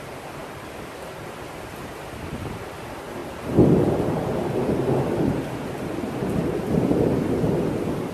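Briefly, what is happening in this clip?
Thunderstorm: steady rain hiss.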